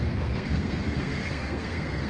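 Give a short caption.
Freight cars of a long mixed manifest train rolling past close by.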